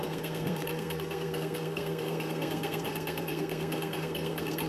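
Chicken pieces deep-frying in a pan of hot oil, sizzling and bubbling steadily, the pieces nearly cooked through. A steady low hum runs underneath.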